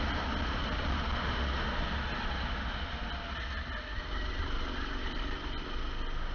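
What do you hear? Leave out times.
Sodi SR4 go-kart engines running at race pace, their pitch wavering up and down with the throttle over a strong, steady low rumble.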